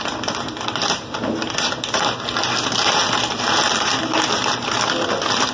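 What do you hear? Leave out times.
Grey plastic mailer bag crinkling and rustling as it is handled and cut open with scissors, with many sharp crackles.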